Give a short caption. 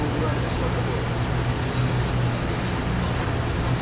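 Crickets chirping in a continuous high trill, with a steady low hum underneath.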